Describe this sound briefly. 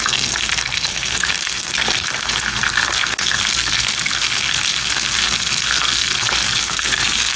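Small whole slit eggplants frying in hot oil.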